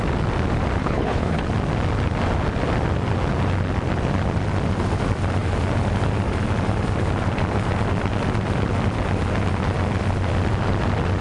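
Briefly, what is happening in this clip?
Vehicle engine running at a steady speed while driving along a dirt road, with wind buffeting the microphone.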